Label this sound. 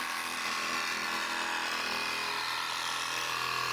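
jigsaw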